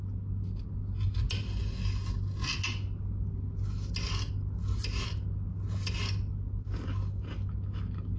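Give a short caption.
Small household handling sounds over a low steady hum.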